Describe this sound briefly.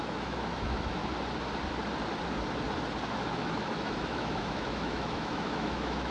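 A steady, even rushing background noise with no distinct events.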